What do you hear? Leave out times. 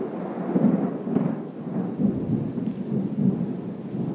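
Thunder over steady rain.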